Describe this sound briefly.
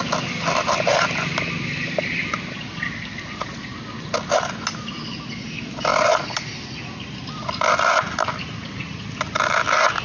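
A cleaver chopping on a wooden cutting board.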